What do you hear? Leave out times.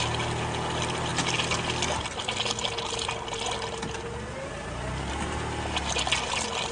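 Automatic transmission fluid pouring from a cooler-line hose into a plastic tub, splashing, with the engine idling under it as the transmission pump pushes the old fluid out.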